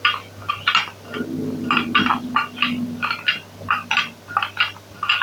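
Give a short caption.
Metal spoon clinking and scraping against a small glass bowl while stirring cocoa powder into a paste.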